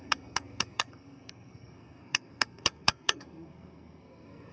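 Hammer striking a screwdriver that is used as a punch against a motorcycle's rear sprocket hub: sharp, ringing metal-on-metal blows in two quick runs of five, about four a second, with a pause of just over a second between the runs.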